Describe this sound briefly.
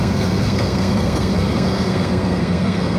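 Coal cars of a freight train rolling past close by: a loud, steady rumble of steel wheels on the rails that does not let up.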